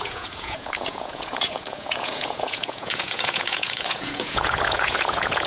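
Thin fish curry with gourd greens bubbling in a wok on the boil, a busy crackle of small bubbles that grows denser and louder about four and a half seconds in.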